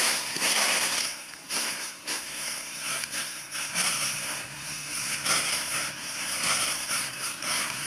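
Paraglider canopy cloth rustling and crinkling in uneven bursts as it is gathered and folded over by hand.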